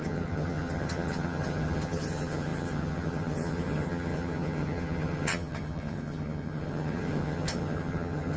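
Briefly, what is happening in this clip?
Steady hiss and low hum at a hot street-food grill. A few sharp metal clicks and scrapes of a spatula against the grill grate come later on.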